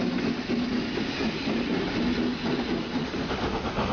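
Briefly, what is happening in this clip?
Model train running along the track.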